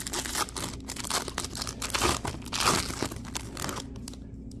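A sealed Topps Chrome Platinum baseball card pack being torn open by hand, its crimped wrapper crinkling and tearing in a quick run of rustles that stops about four seconds in.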